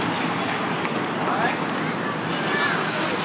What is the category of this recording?
Soundscapes > Urban